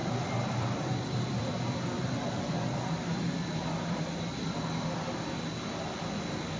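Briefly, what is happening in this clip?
Double-stage plastic strand pelletizing line running on hard plastic: steady loud machine noise of motors and extruder, with a low hum and a steady high whine. It starts abruptly a moment in.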